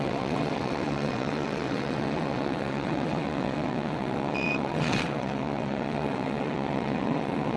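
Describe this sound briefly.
Steady road and engine noise heard from inside a car's cabin cruising at highway speed, with a few faint clicks.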